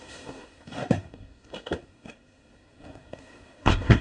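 A few light knocks and handling sounds, then a wooden outhouse door shut with a loud double knock near the end as its T-handle latch is worked.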